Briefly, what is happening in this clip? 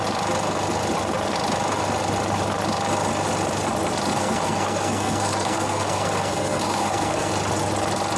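Myford lathe running at about 300 RPM with a milling cutter in the spindle, cutting cleanly into a steel tool holder.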